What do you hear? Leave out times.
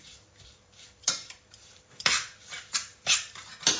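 A metal spoon clinking and scraping against a stainless steel saucepan while stirring chopped strawberries and sugar.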